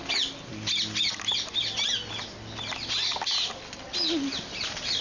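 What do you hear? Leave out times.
Many birds chirping and squawking, a dense run of quick high calls, with a few sharp clicks among them.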